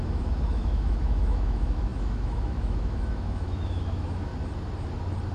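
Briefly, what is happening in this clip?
Low rumble of distant road traffic that swells and fades.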